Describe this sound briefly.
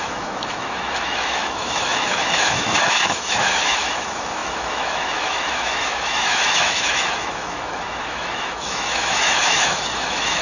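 A 1984 three-driver rotating firework wheel burning: its drivers give a loud, continuous hiss as the wheel spins.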